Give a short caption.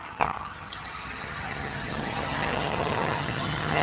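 Water running in a thin stream from a concrete biosand filter's outlet tube into a small plastic cup, growing steadily louder as the cup fills.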